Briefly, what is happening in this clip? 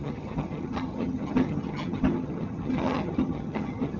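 Narrow gauge steam train under way: a steady rumble of wheels on track with irregular clicks and knocks from the rail joints and a hiss of steam.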